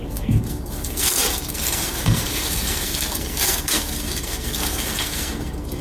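Two short bursts of crinkling and tearing, typical of a foil trading-card pack wrapper being handled and ripped open, with a few soft low thumps between.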